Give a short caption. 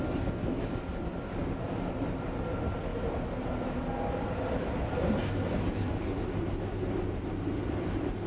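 Inside a Berlin U-Bahn F87 subway car running along the track: a steady rumble of wheels and running gear with occasional faint clicks.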